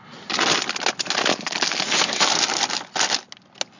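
Crinkling and rustling of grocery packaging being handled, dense from about half a second in until about three seconds, then a few scattered clicks.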